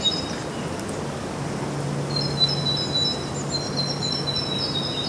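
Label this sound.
bird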